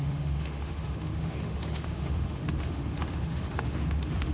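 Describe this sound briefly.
Rolling noise from a bicycle and dog trailer riding over wet pavement: a steady low rumble with scattered crackles and clicks.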